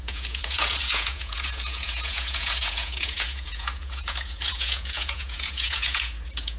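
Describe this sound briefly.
Trading-card box and card packs being torn open and handled by hand.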